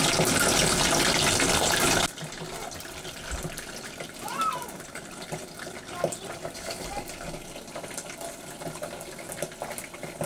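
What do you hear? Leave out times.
Chicken wings deep-frying in hot cooking oil.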